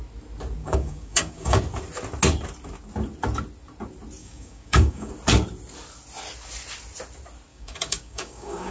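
Hands working inside an open desktop computer case: a series of sharp plastic and metal clicks and knocks, the loudest three spread through the middle. Near the end a steady whir rises as the computer powers on and its fans spin up.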